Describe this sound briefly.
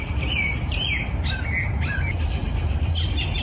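Songbirds chirping and singing, a steady stream of short, quick high calls that overlap at times, over a faint steady low rumble.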